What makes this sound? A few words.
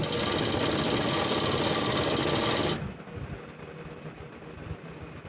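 sewing machine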